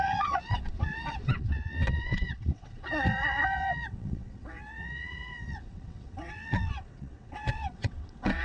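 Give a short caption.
Herring gulls calling close by.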